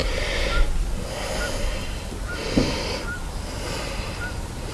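A man breathing heavily through his nose close to the microphone, in soft hissing breaths about once a second. A faint short high chirp repeats about once a second in the background.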